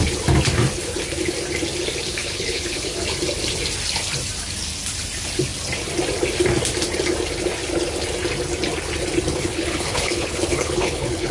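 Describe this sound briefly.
Eggplant omelette frying in oil in a pan: a steady crackling sizzle with scattered pops.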